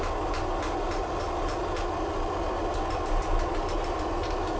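Steady roar of a forge, with a string of light, sharp taps and crackles as hot steel is worked on the anvil during forge welding, quickening briefly a little past the middle.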